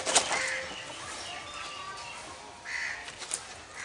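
A banana leaf being cut from the plant with a knife: sharp slicing and tearing cracks in the first half second, then the stiff leaf rustling as it is handled, with another crack near the end. Crows caw a few times.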